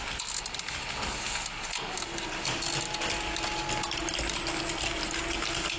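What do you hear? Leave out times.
Irregular small plastic clicks and snaps as the central dashboard air vent assembly of a BMW 5 Series F10 is handled and pried apart with fingers and a small tool.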